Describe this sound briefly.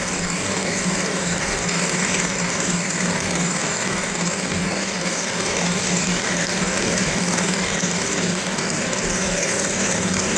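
Industrial golabetooni (chain-stitch embroidery) machine running steadily as fabric is stitched freehand in a hoop, with a constant motor hum under the needle's rapid running.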